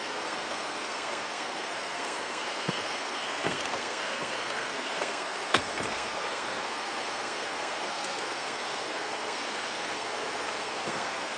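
Steady outdoor ambience on a mountainside, with a run of short bird chirps from about two and a half to four and a half seconds in and a single sharp knock near the middle.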